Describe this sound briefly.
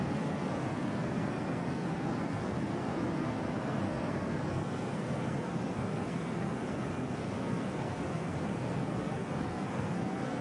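A river in flood, its muddy brown water pouring over a weir and churning through whitewater, making a steady, unbroken rush.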